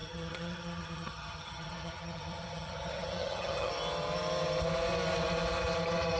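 Quadcopter drone's propellers hovering just after take-off: a steady buzzing hum that dips briefly in pitch about three and a half seconds in and grows slightly louder toward the end.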